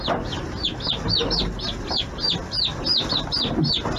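Young chickens peeping: a steady run of short, high peeps, each falling in pitch, about three or four a second.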